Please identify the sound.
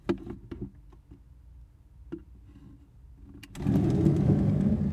Sound effects > Objects / House appliances
With the recorder inside the drawer, sleek pulling and pushing it 3 times as smoothly as possible. Recorded with Zoom H2.